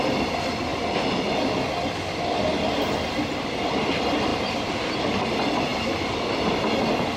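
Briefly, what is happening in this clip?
A JR Freight EF210 electric locomotive and its long train of container wagons passing close by at speed.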